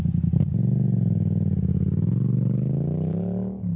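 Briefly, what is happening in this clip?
Yamaha MT-07 parallel-twin engine running through an aftermarket Arashi exhaust. It starts with uneven, lumpy firing pulses.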